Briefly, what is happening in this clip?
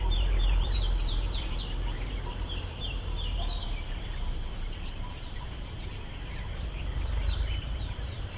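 Outdoor ambience: birds chirping in quick runs of short high notes, coming in several bursts, over a steady high insect drone and a low rumble.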